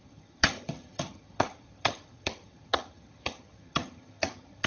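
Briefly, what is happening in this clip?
A person's hand and a cat's front paws patting against each other: three sharp slap-like taps.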